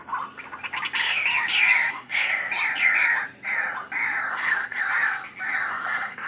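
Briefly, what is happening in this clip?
White-breasted waterhen (ruak-ruak) calling.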